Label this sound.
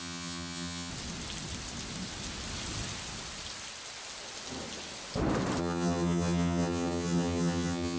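thunderstorm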